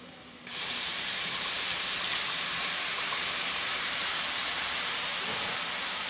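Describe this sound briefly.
Garlic, ginger and green chilli paste sizzling loudly in hot oil with fried onions in a metal karahi.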